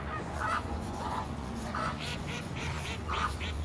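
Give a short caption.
A flock of flamingos calling.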